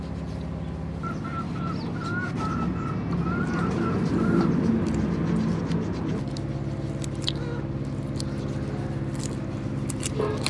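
A bird chirps a warbling call for a few seconds over a steady low hum. Later come a few sharp clicks and taps as raw shrimp are peeled over a steel bowl of water.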